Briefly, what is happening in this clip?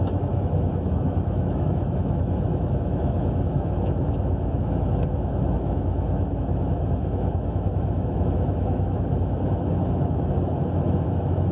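Steady drone of a truck's engine and road noise heard inside the cab while cruising on the highway.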